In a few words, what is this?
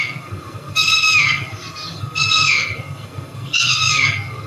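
bird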